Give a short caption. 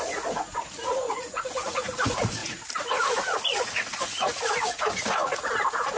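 A flock of free-range chickens clucking, hens and roosters calling in short, scattered bursts.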